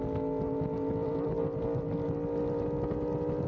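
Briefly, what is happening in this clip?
Yamaha R1M's crossplane inline-four engine running through an SC Project exhaust while riding. It holds a steady pitch that creeps up slowly.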